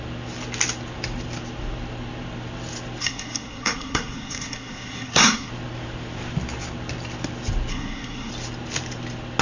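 Scattered light clicks and taps of trading cards and plastic card holders being handled on a desk, with one sharper click about five seconds in.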